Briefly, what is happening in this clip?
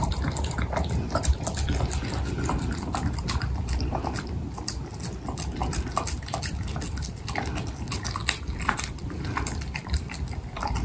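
A beagle licking a plate and chewing its food: faint, closely repeated small wet clicks and smacks.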